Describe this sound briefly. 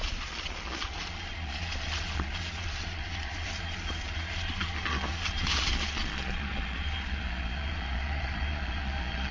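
A mountain bike descending a rough downhill trail: wind rushing over the rider's camera microphone, tyre noise and steady rattling from the bike.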